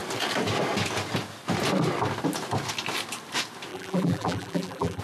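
Irregular knocks and bumps of a 12 V camper fridge being manoeuvred into its cabinet space.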